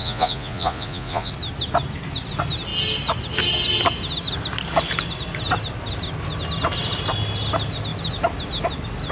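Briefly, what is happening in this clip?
Hen clucking in short, scattered notes over a steady run of quick, high, falling peeps from her chicks, with a few bursts of leaf rustling.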